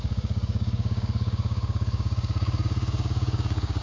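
Honda ATV engine idling steadily close by, a rapid even putter with a deep hum.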